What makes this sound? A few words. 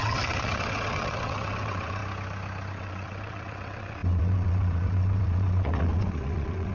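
backhoe engine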